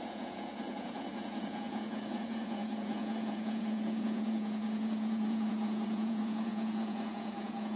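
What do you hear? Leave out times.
An electric multiple-unit train passing, its wheels clicking and knocking over the rail joints.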